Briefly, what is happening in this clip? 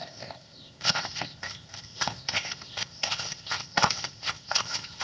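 Wooden pestle pounding and a metal spoon scraping in a clay mortar, a fast run of dull knocks.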